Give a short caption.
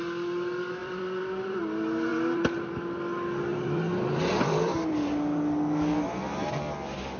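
Race car engine at a drag strip holding one steady high note that steps slightly in pitch a few times.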